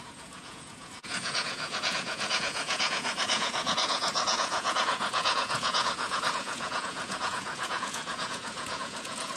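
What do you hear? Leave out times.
Model goods train running past on the layout's mainline, its wheels and wagons rattling over the track with a dense, fast ticking from the rail joints.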